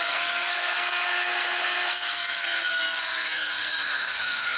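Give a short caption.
Sears Craftsman circular saw with a 22-tooth carbide blade.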